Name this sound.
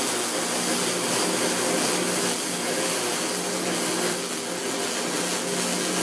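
plasma cutter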